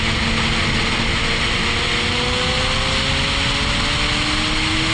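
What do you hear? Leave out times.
Heavy wind rush on the microphone of a motorcycle at highway speed. Under it, a motorcycle engine note slowly rises and falls in pitch, with a couple of sudden pitch steps.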